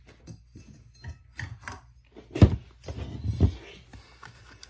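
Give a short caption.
Irregular knocks, clunks and clicks of hand work on a small Stihl 009 chainsaw, opening its air filter cover with a screwdriver to reach the carburetor.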